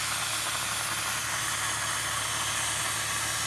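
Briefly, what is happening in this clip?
CNC plasma cutter cutting steel plate: a loud, steady hiss of the arc and its air stream with a low hum underneath.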